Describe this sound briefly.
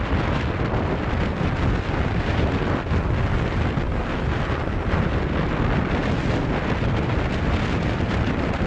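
Loud, steady wind rushing and buffeting over the microphone of a camera carried in a moving vehicle.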